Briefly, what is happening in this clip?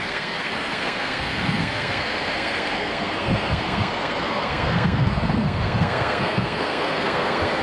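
Wind buffeting the microphone in low gusts over a steady rushing hiss.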